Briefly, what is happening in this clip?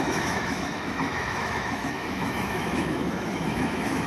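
Tobu 50000-series electric commuter train pulling out of the station and running past a level crossing close by: a steady loud rumble of wheels clattering over the rails and crossing, with a faint high squeal from the wheels.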